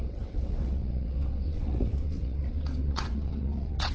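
Handling noise on a phone microphone: a steady low rumble with a few sharp clicks in the second half.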